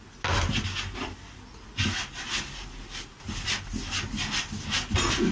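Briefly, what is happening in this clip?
Hands patting and pressing balls of pastry dough flat on a floured wooden board.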